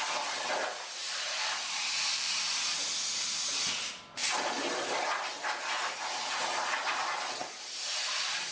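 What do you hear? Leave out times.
CNC plasma torch (Hypertherm Powermax45 XP) cutting steel plate: a loud, steady hissing rush of the plasma arc and air jet.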